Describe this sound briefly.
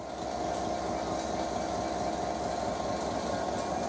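Colas Rail Class 67 diesel locomotive's two-stroke V12 engine running steadily at low revs.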